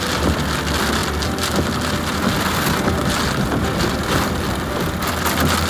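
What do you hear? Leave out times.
Heavy rain falling on the roof and windshield of a moving car, heard from inside the cabin as a dense steady hiss, over a low steady hum of the car running on the road.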